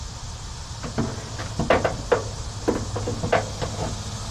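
A caged work light being handled into position, its metal cage clinking and knocking against metal in a handful of sharp knocks over about three seconds, over a steady low hum.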